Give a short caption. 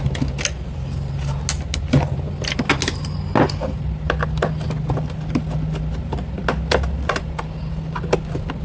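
Irregular small clicks and ticks of hands and a tool working screws loose from the ELCB circuit board inside a plastic water-heater casing, a few clicks louder than the rest, over a faint low steady hum.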